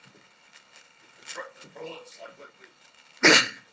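One short, sharp cough into a lectern microphone near the end, from a man who is under the weather, after a few faint, distant spoken words.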